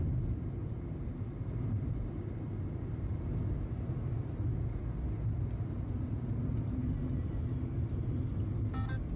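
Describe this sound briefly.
Steady road and engine rumble heard from inside a moving car's cabin at highway speed.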